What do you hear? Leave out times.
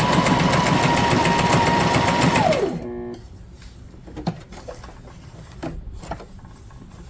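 Brother SM2700 sewing machine sewing a decorative stitch into cotton fabric. Its motor whine rises to a steady speed under rapid, even needle strokes.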